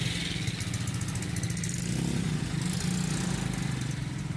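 Small motor scooter engines running as scooters ride past close by, one after another.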